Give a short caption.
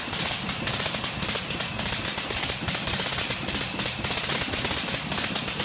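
Le Rhône rotary aero engine running steadily, its firing strokes a fast, even rapid-fire crackle like a machine gun.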